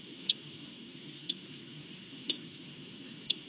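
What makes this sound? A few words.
wristwatch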